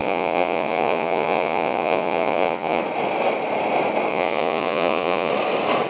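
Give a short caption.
Copper coil alcohol jet stove burning under a pan of water that is nearing the boil: a steady rushing, crackling noise of the burner and the heating water.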